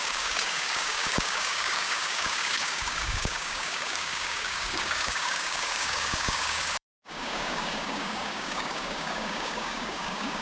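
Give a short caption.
Steady rushing of a small forest stream.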